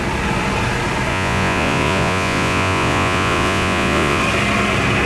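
Inboard engine of a loaded wooden cargo boat running steadily under way, its pitched hum growing a little louder as the boat passes close.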